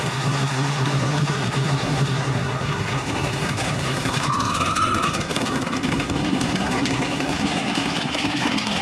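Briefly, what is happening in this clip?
The iron-headed 455 Pontiac V8 of a 1970 Pontiac LeMans idling steadily.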